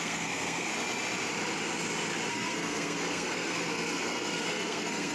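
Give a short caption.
JCB backhoe loader's diesel engine running steadily while its backhoe arm digs.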